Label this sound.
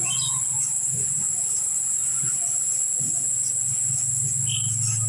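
cricket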